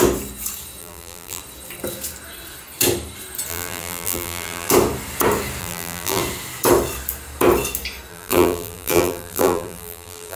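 Butcher's cleaver chopping through a whole chicken onto a wooden tree-trunk chopping block: about a dozen heavy chops, spaced out at first and coming quicker, roughly two a second, in the second half.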